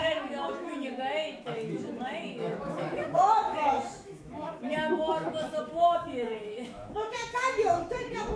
Lithuania, Sudeikiai, drunken christmas people
some drunken santa with drunken hare in drunken crowd
27 December